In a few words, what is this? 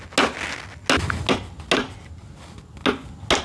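wood striking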